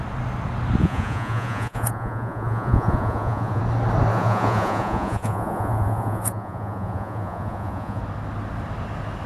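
Union Pacific double-stack container freight train rolling past: a steady rumble of wheels on rail, with a low steady hum that fades about five and a half seconds in and a couple of brief clicks.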